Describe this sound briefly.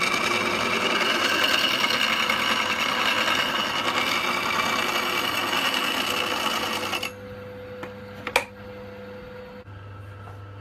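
A 1977 Coronet Major wood lathe runs with a steady hum from its belt-driven electric motor.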